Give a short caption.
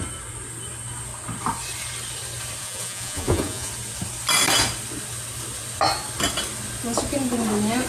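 A few sharp clinks and knocks of a spatula and utensils against a nonstick frying pan.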